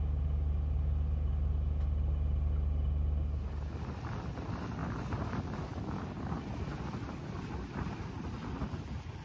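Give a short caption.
A sailboat's inboard engine running with a steady low hum.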